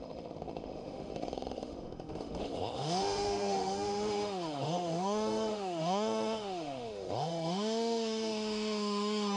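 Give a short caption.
Small two-stroke chainsaw running steadily.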